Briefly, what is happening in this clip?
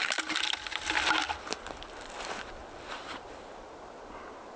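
Silky BigBoy 2000 folding pull saw, its 14-inch blade cutting a three-inch log in quick, even back-and-forth strokes that bite mainly on the pull stroke.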